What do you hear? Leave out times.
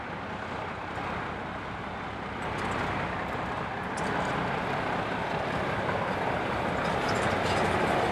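Hudswell Clarke 0-6-0 diesel shunter hauling a short train of coaches, its engine running steadily and getting louder as the train draws near.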